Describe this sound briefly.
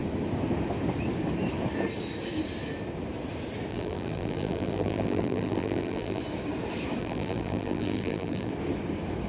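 Freight cars of a long CN freight train (tank cars and hoppers) rolling past, a steady heavy rumble of steel wheels on rail.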